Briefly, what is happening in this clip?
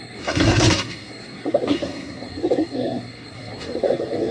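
White domestic pigeons cooing, several low coo phrases one after another.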